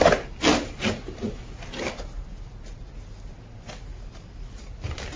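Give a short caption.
Irregular scrapes and taps of a trowel working sand-and-cement mortar as a padstone is bedded into the wall, coming in short clusters with brief pauses.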